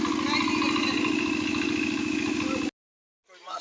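A small engine running steadily with an even, rapid pulse, which cuts off abruptly about three seconds in; voices follow just before the end.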